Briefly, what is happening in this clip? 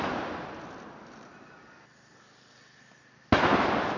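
Ceremonial artillery gun salute.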